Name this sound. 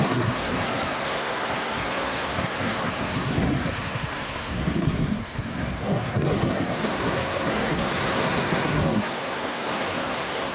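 ocean surf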